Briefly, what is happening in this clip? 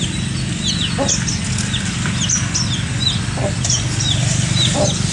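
Rural yard ambience: small birds chirping over and over and chickens clucking, over a steady low hum.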